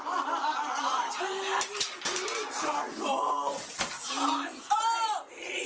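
Several people's voices talking and shouting over one another, with a few sharp knocks about one and a half seconds in and high-pitched yells near the end.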